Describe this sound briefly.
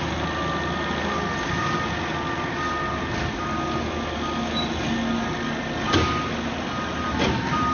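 Forklift with a bale clamp running and manoeuvring, its reversing alarm beeping in spells over a steady engine hum and a constant high whine.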